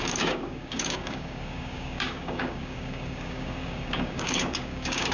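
A diesel engine idling steadily under a handful of sharp metallic clicks and clanks from a tie-down chain and ratchet binder being tightened on an excavator's track.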